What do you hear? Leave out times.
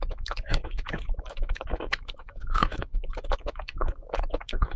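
Close-miked chewing and biting of someone eating roasted marrow bones in sauce, tearing the meat and gristle off the bone: a dense, irregular run of wet mouth clicks.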